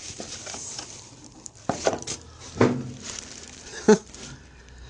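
Clear plastic wrap around a new small engine rustling and crinkling as hands work at it, with scattered small clicks and knocks. One sharp click stands out a little past three and a half seconds in.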